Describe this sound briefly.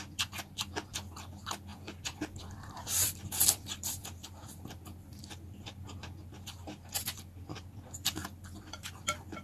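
Close-up eating sounds of spicy instant noodles and raw bitter gourd.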